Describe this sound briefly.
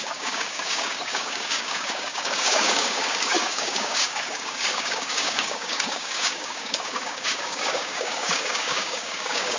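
Farmed catfish thrashing at the surface of a pond as they feed on pellets.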